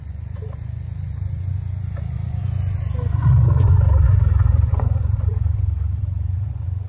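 A motorcycle passing by, its engine growing louder to a peak about three and a half seconds in and then fading away.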